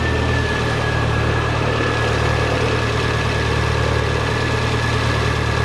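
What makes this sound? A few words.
car engine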